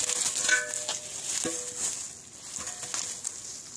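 Bubble wrap crinkling and crackling as it is gripped and handled around an air tank, with a light knock about one and a half seconds in.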